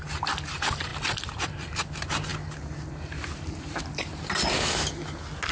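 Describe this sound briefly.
A stick jabbing and scraping in wet concrete and gravel around a post in a hole, with irregular crunching clicks.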